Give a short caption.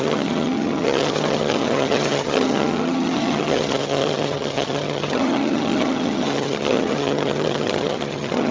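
Honda CRF450 dirt bike's four-stroke single-cylinder engine at full trail pace, revving up and falling back again and again as the rider throttles and shifts, with wind rushing over the helmet-mounted microphone.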